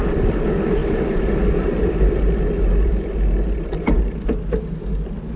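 Wind rushing over a GoPro's microphone as a bicycle rides along, with a steady low rumble of wind and tyre noise. A few short clicks come about four seconds in.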